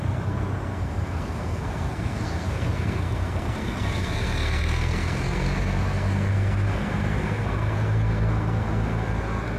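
Low engine rumble of a truck, growing louder about halfway through and easing off near the end.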